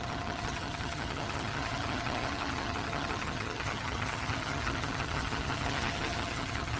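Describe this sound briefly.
Tractor engine running steadily at low revs while it drives the hydraulic boat-launch trailer, with a faint high whine that comes and goes.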